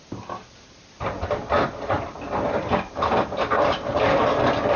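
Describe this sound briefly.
Small plastic parts from a Saeco Minuto coffee machine being handled and cleaned: irregular bouts of rubbing and clattering with small knocks, separated by short pauses.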